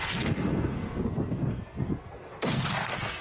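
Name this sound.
rifle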